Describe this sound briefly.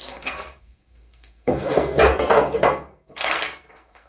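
Rotten wood being scraped and broken apart with a metal scraper, and the crumbled wood swept with a brush into a plastic bucket.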